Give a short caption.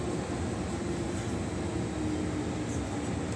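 MTR metro train heard from inside the carriage as it pulls into a station: a steady, loud rumble of wheels and running gear.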